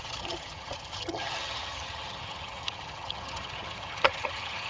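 Beaten eggs sizzling in a hot cast iron skillet greased with sausage fat, a steady frying hiss as they are poured in. A few short clicks break through it, one sharp click about four seconds in the loudest.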